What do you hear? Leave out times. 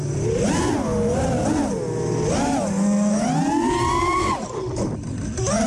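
FPV freestyle quadcopter's brushless motors and propellers whining under hard throttle changes, the pitch rising and falling again and again as the quad rolls, flips and dives.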